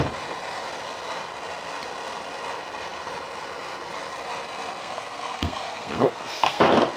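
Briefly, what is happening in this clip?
Heat gun blowing steadily, warming the thread-locked screws of an electric motor's mounting plate to loosen them.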